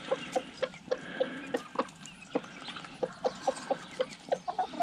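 Chickens clucking in quick, short clucks, about three a second, with a few sharp ticks mixed in.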